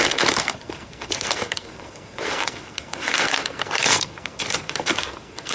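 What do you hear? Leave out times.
Paper wrapper crinkling and rustling as a breakfast burrito is unwrapped by hand.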